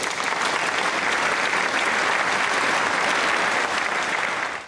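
A group of people applauding: dense, steady clapping that cuts off abruptly near the end.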